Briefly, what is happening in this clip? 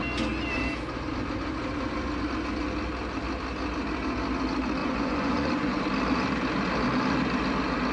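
Inboard marine diesel engine running steadily with the boat under way.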